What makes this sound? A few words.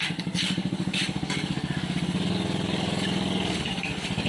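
motorcycle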